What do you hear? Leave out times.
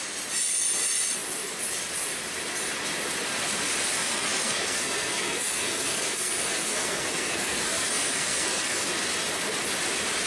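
Freight cars rolling past on the rails: a steady rumble and clatter of steel wheels.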